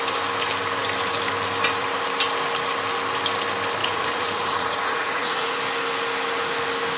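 Sliced onions frying in hot oil in a pressure cooker, a steady sizzle while they are still pale, with a steady hum underneath and a couple of light taps about one and a half seconds in.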